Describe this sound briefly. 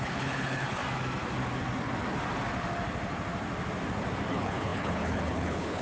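Heavy diesel trucks, among them a Hino, running as they pass along the road, with steady horn toots sounding in stretches.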